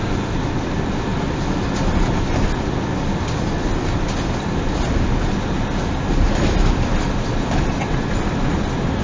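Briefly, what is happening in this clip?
MAN NG 363 Lion's City GL articulated bus heard from inside the passenger cabin during a ride: steady engine and running noise.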